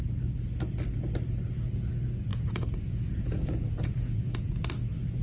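Small plastic algebra tiles being set down one by one on a whiteboard, giving faint, irregular clicks over a low steady hum.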